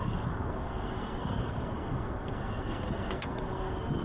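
Steady low rumble with a couple of faint clicks, about two and a half and three and a half seconds in, as the exhaust nuts on a Honda PCX125 scooter's manifold studs are turned off by hand.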